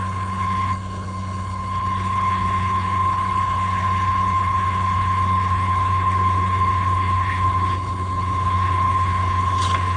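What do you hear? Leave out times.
Zenith 7S529 tube radio's speaker sounding a signal generator's steady test tone while the set is aligned on shortwave. The tone comes and goes in short spells as the tuning is adjusted.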